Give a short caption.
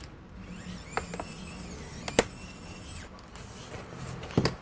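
The metal bottom cover of a Dell Inspiron laptop being fitted back onto the chassis and pressed into place.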